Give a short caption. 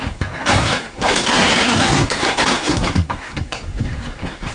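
Giant schnauzer puppy playing rough with a toy.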